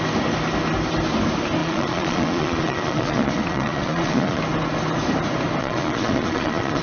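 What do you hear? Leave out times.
Wipes production-line machinery running: a steady mechanical din of rollers, cutters and conveyors, with a constant hum and a fast, even clatter of small clicks.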